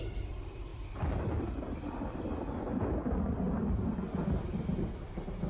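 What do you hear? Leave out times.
Thunder rumbling low.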